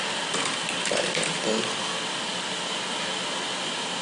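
Computer keyboard typing: a quick run of key clicks over the first second and a half or so, then a steady low hiss for the rest.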